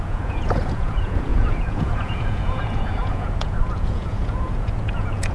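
Wind rumbling on the microphone, with faint, distant bird calls and a few light clicks.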